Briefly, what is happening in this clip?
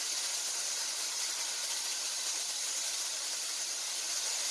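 Steam locomotive at a standstill, giving off a steady hiss of escaping steam.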